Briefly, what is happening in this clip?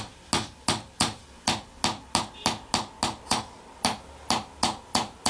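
Tok sen hammer massage.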